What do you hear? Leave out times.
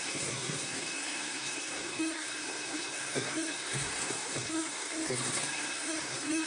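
Electric hand mixer whipping egg whites into French meringue in a stainless steel bowl, the meringue starting to stiffen.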